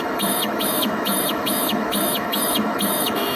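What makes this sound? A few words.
lab analyzer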